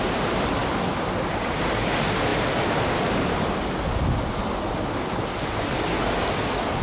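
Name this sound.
waves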